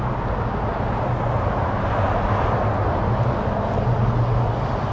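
Steady outdoor background noise: a low hum under an even hiss.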